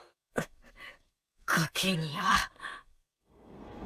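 A woman's short, strained vocal sound about two seconds in: a breathy burst followed by a wavering sigh. A brief faint click comes before it, and the rest is nearly quiet.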